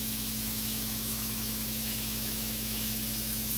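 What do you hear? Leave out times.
Steady shop background noise: an even hiss with a low, constant electrical hum underneath, with no distinct splashes from the part going into the water.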